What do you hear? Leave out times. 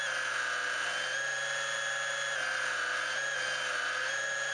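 RC mini boat's motor heard from on board the hull, whining steadily at a near-constant pitch.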